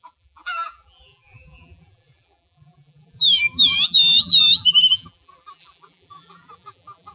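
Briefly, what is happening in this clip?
Oriental magpie-robin singing.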